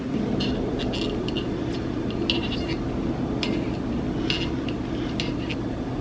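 Corkscrew being twisted into a wine bottle's cork: a string of short, faint squeaks and scrapes a second or so apart as the screw turns.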